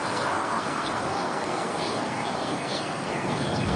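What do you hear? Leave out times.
Garden ambience.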